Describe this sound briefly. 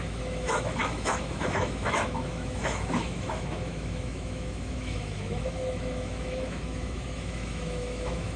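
Sumitomo SH210 hydraulic excavator's diesel engine running steadily as the machine digs and swings a bucket of earth.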